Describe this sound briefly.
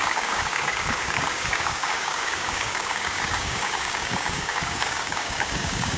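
Wind gusting on the microphone, with irregular low buffeting over a steady rushing hiss.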